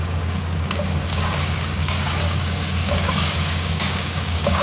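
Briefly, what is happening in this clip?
Meat sizzling as it stir-fries in a steel wok.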